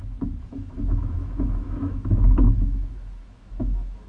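Single scull being rowed: water rushing along the hull and the sculls working through the stroke, with a low rumble that swells in the middle and several short knocks.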